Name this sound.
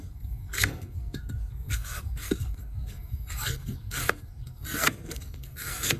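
cleaver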